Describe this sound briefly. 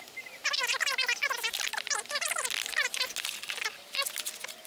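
A boy's voice talking, sped up so it comes out high-pitched and too fast to make out, a chipmunk-like chatter with a couple of short pauses.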